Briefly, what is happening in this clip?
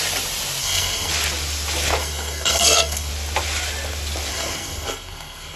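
A ladle stirring and turning chopped winged beans and jackfruit seeds in a wide metal pan: irregular scrapes and knocks of the ladle against the metal.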